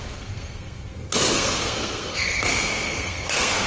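Badminton rackets striking a shuttlecock three times, a sharp crack about every second that echoes in a large hall. Shoes squeak on the court floor from about halfway through.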